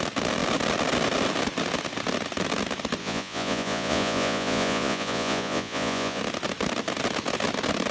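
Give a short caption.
Fireworks going off in a rapid, unbroken barrage of bangs and crackles.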